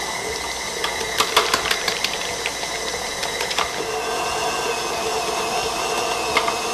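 KitchenAid Heavy Duty stand mixer running with a steady motor whine as its dough hook kneads bread dough, with irregular knocks and rattles throughout. The dough is in its final kneading with the butter worked in, being mixed up to the windowpane stage. About four seconds in, the whine shifts slightly higher.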